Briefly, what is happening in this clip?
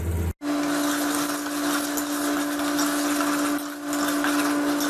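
Metal ladle stirring and scraping chicken and taro pieces frying in an aluminium pressure-cooker pot, with frequent small clinks against the metal. Underneath is a steady hum.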